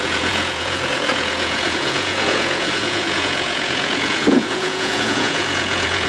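Mercedes 300D five-cylinder diesel engine running steadily at low revs, heard from inside the Range Rover's cabin. A single loud thump about four and a half seconds in.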